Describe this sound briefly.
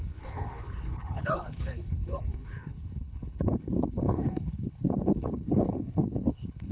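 Outdoor sounds in a camel herd: voices and animal calls over a steady low rumble.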